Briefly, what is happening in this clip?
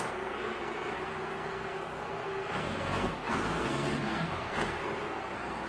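Diesel pickup engine running steadily.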